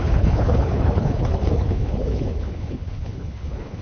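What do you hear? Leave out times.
Rolling thunder.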